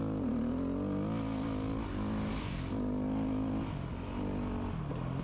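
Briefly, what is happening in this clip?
KTM motorcycle engine running under way, its pitch rising and falling over and over with the throttle.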